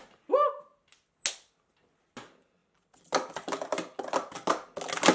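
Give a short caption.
Plastic sport-stacking cups clattering in rapid runs of clicks as stacks are built up and brought down.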